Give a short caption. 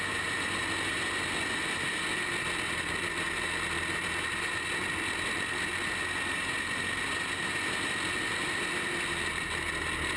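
Racing kart engine running at race speed, heard from the kart's own onboard camera, loud and steady throughout.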